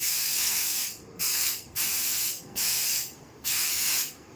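An aerosol spray can sprayed in repeated short bursts: about six sharp hisses, each roughly half a second long, with brief gaps between them.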